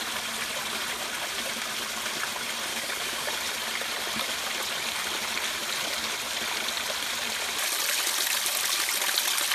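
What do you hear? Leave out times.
A small waterfall splashing over rocks into a shallow forest stream.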